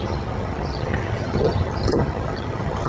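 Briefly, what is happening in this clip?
Doors of a Nissan pickup truck being opened and shut.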